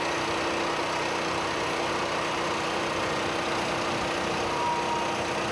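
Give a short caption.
Small gasoline engine of a Norwood LumberLite ML26 portable band sawmill running steadily.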